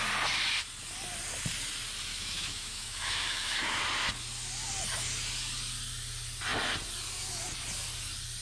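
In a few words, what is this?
upholstery extractor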